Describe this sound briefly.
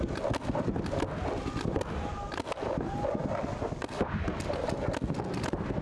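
Paintball markers firing rapid, continuous strings of shots, sharp cracks packed closely together.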